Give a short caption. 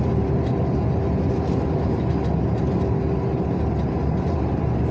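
Steady driving noise of a vehicle cruising along a highway: engine running and tyres rolling on asphalt, with a faint steady hum throughout.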